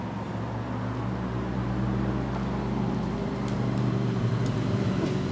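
A road vehicle's engine running, heard as a steady low hum that grows gradually louder.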